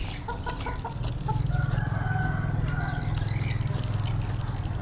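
Chickens clucking in short calls, with one longer call near the middle. A steady low drone sets in about one and a half seconds in and stays under them.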